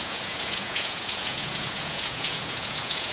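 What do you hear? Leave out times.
Heavy rain falling steadily, a dense, even hiss of rain on a puddled driveway and grass.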